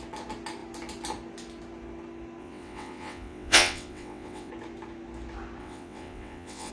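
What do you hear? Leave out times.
Small metal hand tools clicking and tapping on an aluminium automatic-transmission valve body and a steel workbench, with three louder sharp clacks.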